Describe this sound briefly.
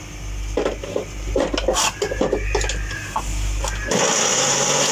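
A few clicks and knocks.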